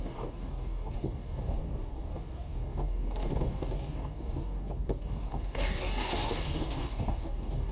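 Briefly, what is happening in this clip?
Jeep Wrangler JK driving slowly over a wet dirt trail, heard from inside the cab: a steady low rumble of engine and tyres under wind and rain noise.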